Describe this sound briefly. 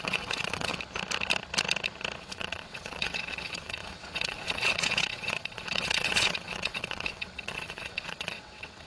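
Polaris four-wheeler's engine running as it drives over a rough dirt trail, uneven in loudness, with many short knocks.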